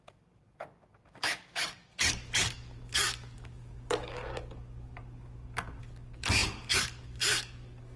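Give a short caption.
Makita 18V cordless driver running in two long stretches as it backs out the screws holding a recliner's armrest to the metal seat frame, with sharp clacks and knocks mixed in.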